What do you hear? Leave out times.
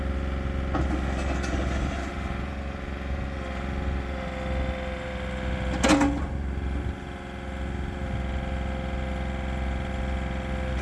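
Komatsu PC20-7 mini excavator's small diesel engine running steadily while the operator works the hydraulic boom and bucket.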